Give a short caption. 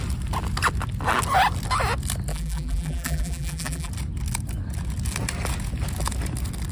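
Scattered rustling and crinkling with a few sharp clicks over a steady low rumble.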